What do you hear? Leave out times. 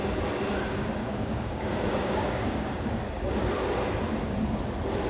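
A steady low mechanical rumble with a hum underneath, swelling slightly now and then.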